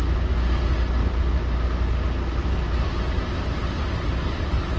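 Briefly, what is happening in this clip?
Steady low rumble of an NJ Transit MultiLevel commuter coach running at speed, heard from inside the passenger cabin.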